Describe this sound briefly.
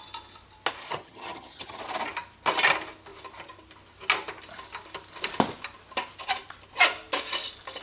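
Metal exhaust pipes and clamps clinking, clanking and scraping against each other and the motorcycle's frame as they are worked into place by hand, still loose and untightened. The sounds come in irregular bursts.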